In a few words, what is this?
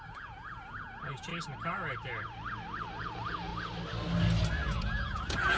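police siren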